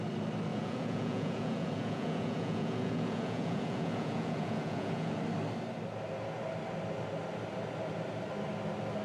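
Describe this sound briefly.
Big tractor diesel engines running steadily.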